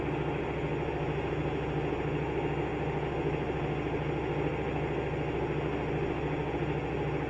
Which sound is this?
Washing Machine Empty and Spin (contact mic)
Washing machine emptying out and doing a spin cycle, recorded with a contact mic.
Mono, contact mic (JrF)
contact-mic, spin-cycle, washing-machine